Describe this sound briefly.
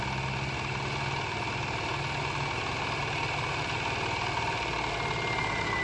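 Asphalt cutter driven by a swapped-in Dongfeng single-cylinder diesel, running steadily while its blade cuts the road surface under a stream of water.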